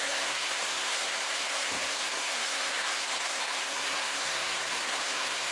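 Small waterfall cascading down a rock face: a steady, even rush of water.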